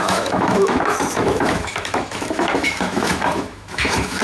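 Stiff clear plastic doll packaging and its cardboard box crinkling and rattling as they are handled and pulled apart, with irregular crackles and taps.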